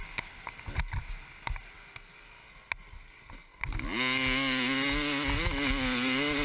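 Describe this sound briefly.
1996 Honda CR250's single-cylinder two-stroke engine under a rider's throttle.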